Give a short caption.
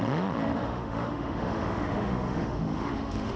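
Motocross dirt bike engine revving hard, its pitch rising and falling again and again as the rider accelerates, shifts and backs off around the track.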